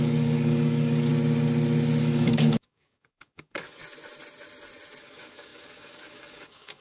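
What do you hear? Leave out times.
Cassette tape mechanism's small DC motor running with a steady whir, heard in three short stretches separated by brief silences. Each stretch ends with a sharp mechanical click or two from the transport's keys and levers.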